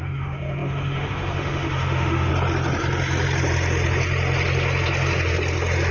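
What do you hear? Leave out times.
Caterpillar E70B excavator's diesel engine running steadily, a constant low drone.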